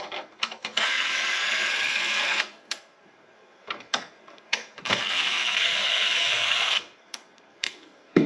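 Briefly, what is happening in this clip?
Cordless impact driver backing out the Phillips screws from a network video recorder's sheet-metal cover.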